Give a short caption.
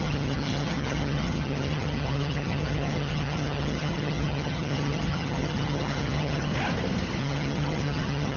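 Wind buffeting the microphone outdoors: a steady low rumble with hiss, with a few faint rustles.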